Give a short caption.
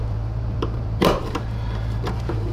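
Irregular small clicks and taps of plastic parts and wiring being handled inside the opened SEBO C3.1 canister vacuum, as its control circuit board is worked loose.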